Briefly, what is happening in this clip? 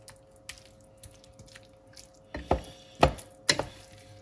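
Wooden spatula stirring eggs and vegetables in a stainless-steel frying pan, knocking sharply against the pan several times.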